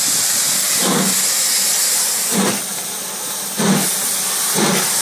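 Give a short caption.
LMS Stanier 'Mogul' 2-6-0 steam locomotive No. 42968 starting away with a train: steam hissing.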